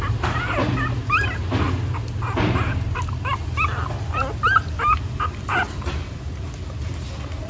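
Newborn puppies squeaking and whimpering while they nurse: many short, high squeaks scattered through, with a lull late on. A steady low hum runs underneath.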